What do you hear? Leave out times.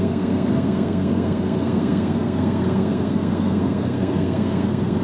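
Engine and propeller of a small single-engine high-wing aircraft droning steadily in flight, heard inside the cabin, with a low hum and a faint high whine over it.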